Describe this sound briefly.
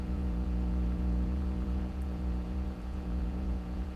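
Steady low electrical hum with several constant tones beneath it and faint room hiss.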